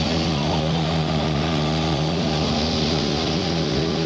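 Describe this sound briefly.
Cessna 172's piston engine and propeller running steadily during the climb-out after takeoff, heard inside the cabin as a loud, even drone with a steady hum.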